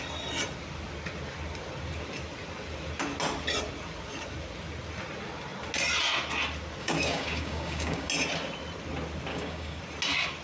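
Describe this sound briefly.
A metal spatula clinking and scraping against a steel kadai as gram-flour dumplings are turned in frying oil.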